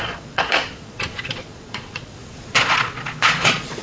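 Plastic LEGO-compatible bricks and Technic parts being handled and pressed together: a run of sharp plastic clicks and taps, busiest in two quick clusters about three seconds in.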